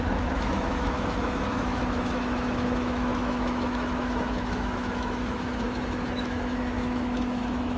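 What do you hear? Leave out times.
Sound module of a Piko G-scale model diesel locomotive playing a steady diesel engine hum at an even pitch.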